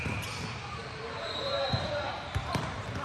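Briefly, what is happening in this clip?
A basketball game on a hardwood gym court: a ball bouncing on the floor and players running, with voices from players and spectators. The sound echoes in the large hall.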